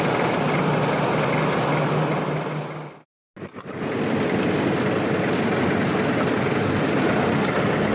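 Steady road and vehicle noise, cut off by a brief silence at an edit about three seconds in. After the cut, a vehicle driving, heard from inside the cab, with a steady engine hum coming up near the end.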